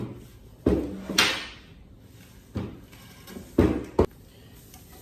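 Wooden table legs knocking and thumping on a hard floor as jute rope is pulled tight and wound around them, about six knocks in all. One and a half, about one and a half seconds in, trails into a brief rasping scrape.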